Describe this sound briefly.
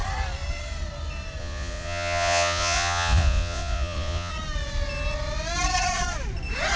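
Eachine Racer 130 mini racing quadcopter's 4000 kV brushless motors and propellers whining in flight, the pitch rising and falling with throttle. Short high beeps from the quad recur several times, which the pilot puts down to the battery running low.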